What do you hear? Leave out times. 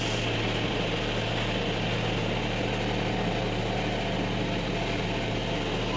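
Commercial cotton candy machine running, its motor spinning the heated spinner head with a steady low hum as sugar is spun into floss.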